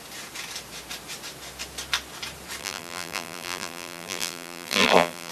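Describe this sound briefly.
Scissors snipping through thin red card and greaseproof paper in a run of small crisp cuts.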